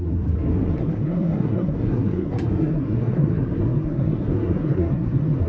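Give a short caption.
Jet airliner cabin noise during the climb after takeoff: a loud, steady low rumble of engines and airflow.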